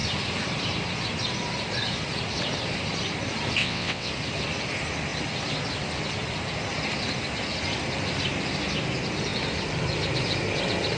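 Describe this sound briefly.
Steady outdoor background noise with a low rumble like distant traffic and a few faint bird chirps now and then.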